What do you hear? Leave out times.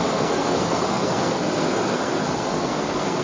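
Steady rush of a waterfall, water falling and splashing without a break.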